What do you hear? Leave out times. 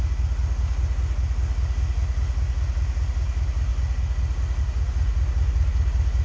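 A 2014 Ford SVT Raptor's 6.2-litre V8 idling with a steady low rumble.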